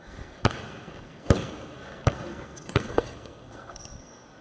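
Basketball dribbled on a hardwood gym floor: four sharp bounces about three-quarters of a second apart, each ringing briefly in the gym.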